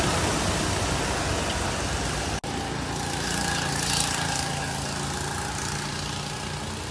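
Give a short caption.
Go-kart engines running on a track.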